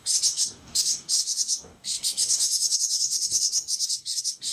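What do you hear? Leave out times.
Golden-headed cisticola (burung flamboyan) singing.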